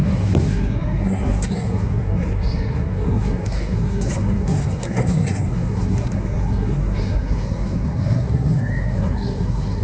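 Steady low outdoor background hum with scattered faint bird chirps, and a single sharp knock about half a second in.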